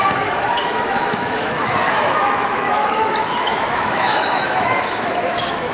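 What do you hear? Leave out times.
Basketball game sounds in a large echoing hall: overlapping voices of players and spectators with basketballs bouncing on the hardwood court.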